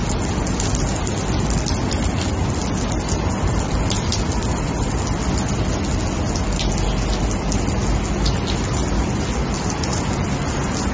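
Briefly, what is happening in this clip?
Water spraying from an inflatable unicorn sprinkler's horn and pattering onto a metal gate and wet concrete: a steady hiss of falling drops with many small scattered ticks.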